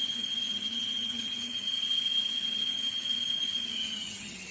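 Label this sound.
brushless motor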